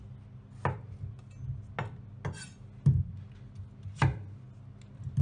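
Chef's knife cutting through a peeled sweet potato onto a wooden chopping board: five firm knocks of the blade on the board, about one a second, with a brief scrape between them.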